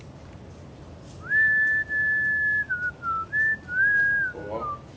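A person whistling a short tune: a few held notes that step down and back up, starting about one and a half seconds in and ending with a short downward slide.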